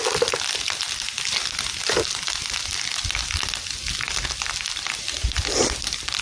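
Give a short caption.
Bacon and eggs sizzling in a frying pan over a wood campfire, with dense fine crackling from the pan and fire.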